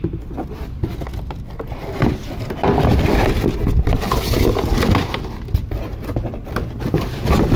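Cardboard box flaps and paper packing rustling and scraping as a new car AC compressor is handled inside its box, with many short knocks and crinkles, busier from about two seconds in.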